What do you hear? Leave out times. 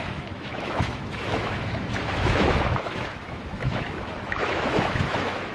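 Small waves washing against the shore and water sloshing as a person wades into shallow sea, with wind buffeting the microphone.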